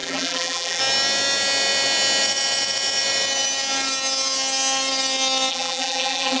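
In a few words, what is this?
oscillating tool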